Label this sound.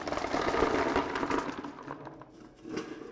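pebbles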